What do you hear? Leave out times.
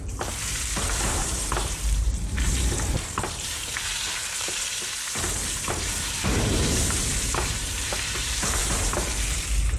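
Lamb shoulder chops sizzling in foaming butter in a nonstick frying pan while they are basted with a metal spoon; the spoon clicks and scrapes against the pan many times over a steady high sizzle.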